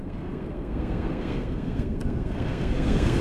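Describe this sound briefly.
Wind buffeting the camera microphone during a tandem paraglider flight: a loud low rumble that swells and eases in gusts.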